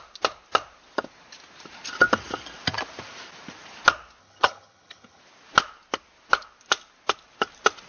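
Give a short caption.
Batoning kindling: a wooden baton knocking on the spine of a knife to drive it down through a stick resting on a wooden chopping block.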